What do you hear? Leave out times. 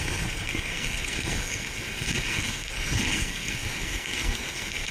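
Dog sled gliding over packed snow: a steady hiss from the runners, with irregular knocks and bumps as the sled rides over the trail.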